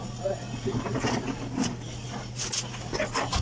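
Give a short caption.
Screws being taken out of a Maytag washer's sheet-metal cabinet with a screwdriver and the front panel being worked off: a string of sharp, irregular clicks and knocks of metal and plastic.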